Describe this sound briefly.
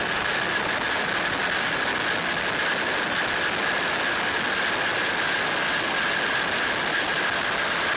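Flex-wing microlight trike in cruising flight: the engine drones steadily under loud rushing airflow on the microphone, with a steady high tone riding on top.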